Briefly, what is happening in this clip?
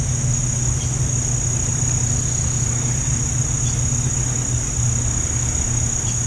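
Steady chorus of crickets or similar insects, a constant high trill, over a low steady hum.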